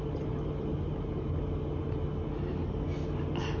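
A steady low hum and rumble, with a couple of faint brief sounds near the end.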